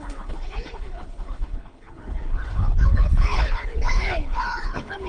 Taranto, città vecchia, costruzione park Urka di LABuat - Taranto, Voci Parco Giochi LABuat